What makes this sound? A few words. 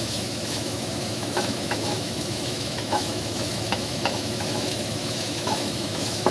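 stir-frying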